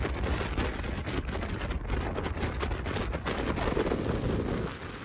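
Wind buffeting the microphone over the road noise of a car driving at speed, a steady rushing rumble with fast flutters that eases slightly near the end.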